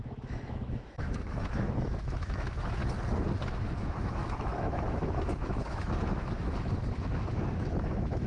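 Wind buffeting the microphone at riding speed over the rumble and rattle of riding down a loose dirt enduro trail, stepping up louder about half a second in.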